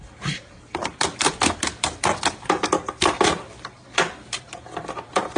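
A parrot's beak nibbling and biting at a cord: a quick run of sharp clicks and crunches, about five a second, thinning out after the middle.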